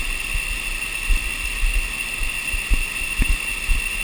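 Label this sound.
insects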